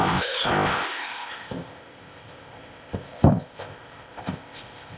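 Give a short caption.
Power drill running in two long runs, its motor speeding up and slowing as it works along the shower bench's front edge, after a spell of knocks and handling noise.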